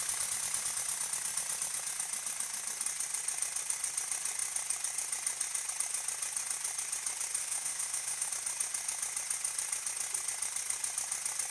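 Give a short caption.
Cotswold Heritage Gryphon twin-cylinder model steam engine running on compressed air, with a fast, even beat of exhaust puffs and mechanical knocking, held under load by a Scotch-Brite pad pressed on its flywheel.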